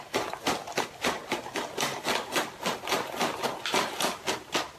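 Popped microwave popcorn poured from its paper bag onto a serving plate: a quick, irregular patter of light clicks and rustles.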